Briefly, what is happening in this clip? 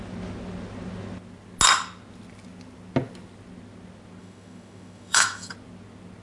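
Small metal lighter parts clinking against a workbench and a glass cup, with a few sharp clinks spread out.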